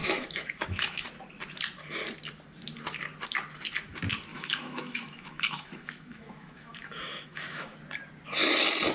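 A man chewing and slurping spicy seafood ramen noodles with chopsticks, with a run of short wet mouth smacks and clicks. Near the end come three loud slurps in quick succession.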